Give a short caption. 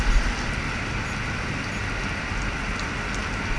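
Steady hiss of heavy rain falling on the water and grass.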